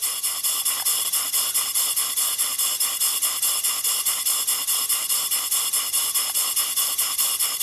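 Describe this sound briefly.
Antique horizontal model steam engine, circa late 1800s to early 1900s, running on compressed air.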